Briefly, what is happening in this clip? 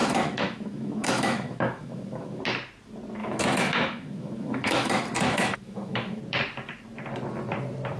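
Homemade wooden tabletop pinball game: a run of irregular wooden knocks, clacks and rolling rattles from the plywood playfield and its wooden flippers and bumpers as it is played and handled.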